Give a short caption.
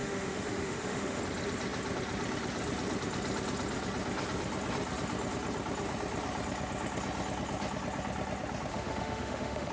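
Diesel engine of a Jenbacher JW 15 narrow-gauge field-railway locomotive running steadily at low speed, without a break.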